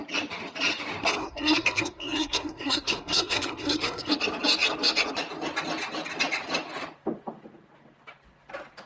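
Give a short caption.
Wooden parts and hardware being handled.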